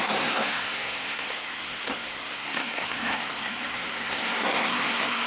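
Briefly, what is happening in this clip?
Hands handling parts in an engine bay.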